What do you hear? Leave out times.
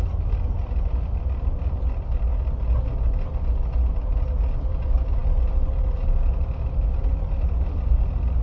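Car driving along a paved road, heard from inside the cabin: a steady low rumble of engine and tyres.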